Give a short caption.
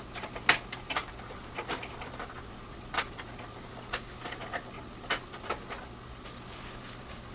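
Scattered light clicks and knocks from hands working on a foam RC model jet and its small parts on a tabletop.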